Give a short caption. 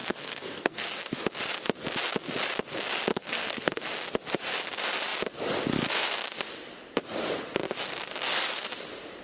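Aerial fireworks.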